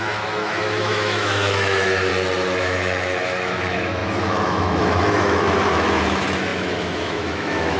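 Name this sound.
racing motorcycles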